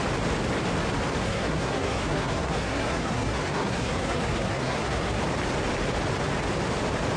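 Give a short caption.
Steady, even rushing of a waterfall.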